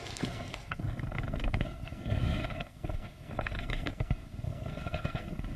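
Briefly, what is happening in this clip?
Kayak paddling on calm lake water: paddle blades dipping and splashing, with water lapping at the hull.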